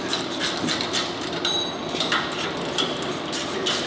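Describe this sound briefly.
A hammer striking steel.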